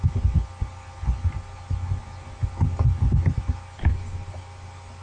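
Computer keyboard keystrokes picked up as dull, irregular thuds in quick clusters, stopping a little after four seconds in, over a steady electrical hum.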